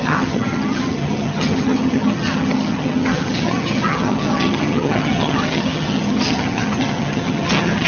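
Busy street market ambience: scattered voices of people talking nearby over a steady low hum, with occasional short clatters and knocks.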